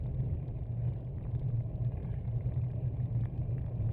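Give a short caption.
Steady low rumble of a recumbent trike rolling along a paved trail, picked up through a handlebar-mounted GoPro's casing.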